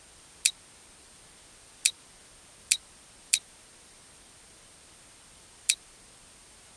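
Five sharp, single computer mouse clicks, irregularly spaced, two of them close together in the middle, over near silence.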